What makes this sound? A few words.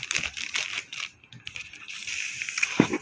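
plastic bag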